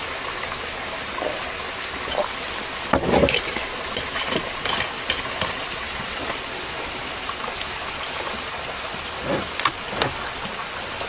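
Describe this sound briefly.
Small clicks and knocks of chopsticks and tableware on a plastic electric lunch-box cooker and a wooden shelf.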